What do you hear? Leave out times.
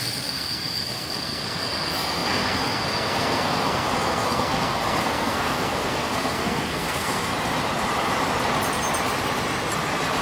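An ALCO diesel locomotive hauling an intercity passenger train approaches, growing steadily louder.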